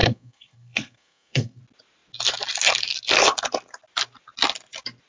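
Trading cards being handled: three short card snaps, then about a second and a half of dense rustling and crinkling, then a few more snaps.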